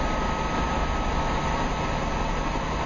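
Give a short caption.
Bell 47G-4A helicopter running, heard from the cockpit: its Lycoming VO-540 piston engine and main rotor make a loud, steady drone. The pitch creeps slowly upward as engine and rotor RPM are brought up into the green operating range.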